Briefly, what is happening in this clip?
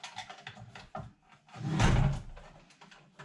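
Boards and tools being handled on a workbench: scattered knocks, scrapes and clatter.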